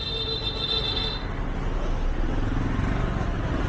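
Street traffic noise from motorbikes and scooters, a steady rumble with a thin high whine during the first second and a half.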